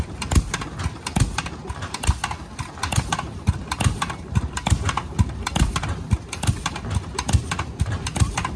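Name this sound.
earth rammer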